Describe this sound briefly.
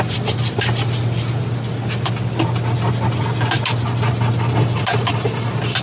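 Soft drawing stick scratching and rubbing across drawing paper in strokes, with scattered sharp taps. A faint steady low hum runs underneath.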